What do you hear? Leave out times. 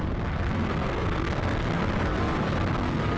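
Wind buffeting the microphone of a camera on a moving bike: a loud, steady rush with a faint high whine that drifts slightly in pitch.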